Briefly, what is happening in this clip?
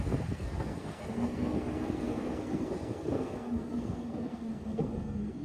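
Motorized watercraft running at speed over the sea, engine drone mixed with spray, water rush and heavy wind buffeting the microphone.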